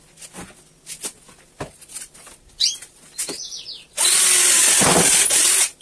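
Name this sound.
cordless drill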